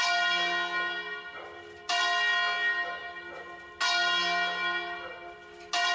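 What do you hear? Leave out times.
Church bells ringing the noon peal.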